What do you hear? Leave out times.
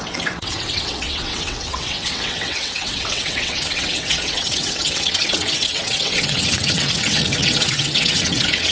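Pork hock deep-frying in a pan of hot oil.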